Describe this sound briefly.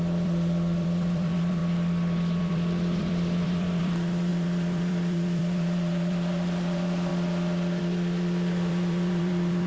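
Outboard motor of a small boat running steadily under way, holding one unchanging pitch, with the rush of water and wind beneath it.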